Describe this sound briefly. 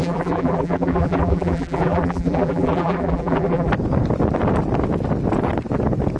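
Wind buffeting the microphone: a steady, loud low rumble.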